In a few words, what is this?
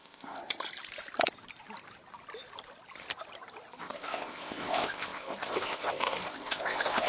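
water splashing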